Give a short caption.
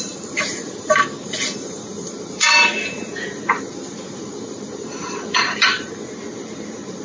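Metal spatula knocking and scraping against a stainless steel saucepan while stirring whole spices in hot oil: a string of short light clinks.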